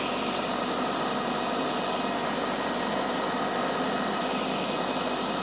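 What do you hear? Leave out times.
Countertop blender's electric motor running at speed, churning milk with instant coffee and Nesquik powder.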